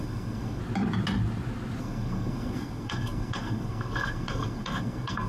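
A wooden spoon stirring rice in hot water in a cooking pot, knocking and scraping against the pot several times in short sharp clicks.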